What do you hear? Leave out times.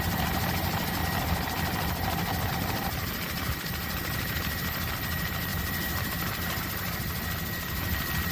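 Helicopter in flight, heard from on board: a steady low drone from the rotor and engine with a thin high whine above it, easing slightly in loudness over the stretch.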